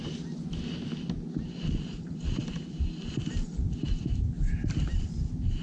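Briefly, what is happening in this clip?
Okuma baitcasting reel being cranked steadily to bring in a hooked fish: a light whirring that pulses with each turn of the handle, with irregular knocks from handling the rod and reel over a steady low hum.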